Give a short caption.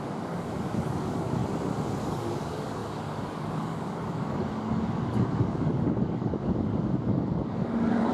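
Helicopter flying overhead with a steady drone from its rotor and engine.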